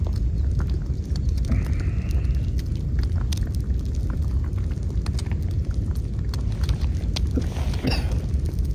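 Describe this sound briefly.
Wind rumbling on the microphone.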